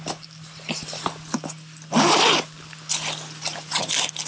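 Canvas duffel bag being handled and unzipped on a wooden picnic table: scattered light knocks and rustles, with one louder zipper rasp about two seconds in. A steady low hum runs underneath.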